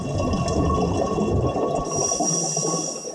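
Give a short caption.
Scuba diver breathing through a regulator underwater.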